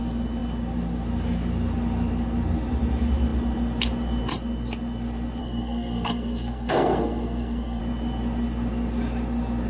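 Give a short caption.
Scattered sharp clicks and taps of kitchen containers and utensils being handled while ingredients go into a sauce.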